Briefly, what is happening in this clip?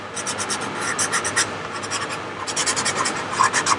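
Fingertip rubbing weathering pigment onto the painted wing of a plastic scale model.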